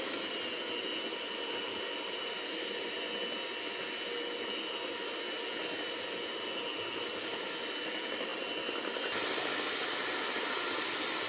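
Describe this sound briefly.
Electric hand mixer running steadily with its beaters turning through cake batter in a glass bowl.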